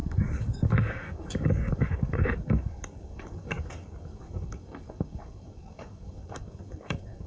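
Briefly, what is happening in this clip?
Footsteps on stone paving: irregular sharp clicks.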